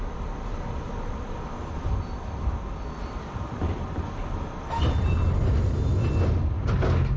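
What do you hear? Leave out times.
Enshu Railway electric train running into a station and braking to a stop.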